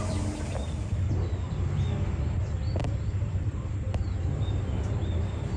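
Oriental magpie-robin singing: a scattered series of short, high, arching whistled notes over a low steady rumble. A sharp click about two and a half seconds in, and a fainter one a second later.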